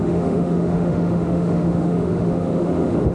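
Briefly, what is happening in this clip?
Twin Yamaha 250 outboard motors running at a steady cruising speed, a constant drone.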